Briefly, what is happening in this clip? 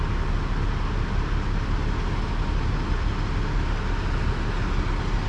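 Heavy diesel engines of the lifting equipment running steadily: a low, even drone that holds level throughout.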